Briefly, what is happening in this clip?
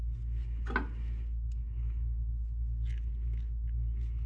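Hand-tool handling at a tractor battery: small metallic clicks and scrapes of wire crimpers working a wire and insulated terminal.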